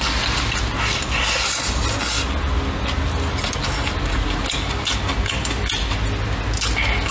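Close-up eating sounds of rice noodles: a slurp of noodles about a second in, then wet chewing with a few sharp clicks, over a steady low hum.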